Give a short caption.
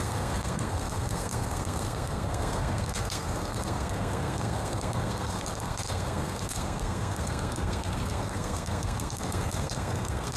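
Rain falling steadily.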